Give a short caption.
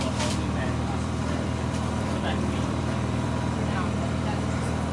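A steady low mechanical hum, like a running motor.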